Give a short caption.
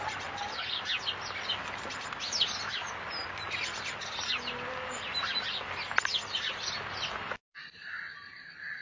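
Many small birds chirping, with short, quick, downward-sweeping notes overlapping busily over a steady hiss.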